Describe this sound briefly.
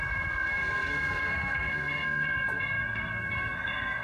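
Railroad grade crossing bell ringing with quick, regular strikes, its ringing tones held steady between strikes: the crossing is active for an approaching train. A low rumble of wind and distant noise runs underneath.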